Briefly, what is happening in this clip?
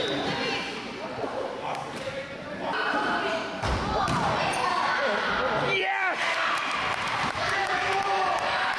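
Basketball bouncing and being dribbled on a gym floor, with many sharp knocks. A continual hubbub of overlapping voices and shouts from spectators and players echoes in the gym hall.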